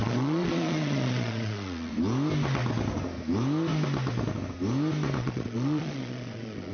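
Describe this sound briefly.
Porsche 991 GT2 RS's twin-turbo 3.8-litre flat-six blipped repeatedly while standing still, each rev climbing quickly and dropping straight back. Two quick revs come first.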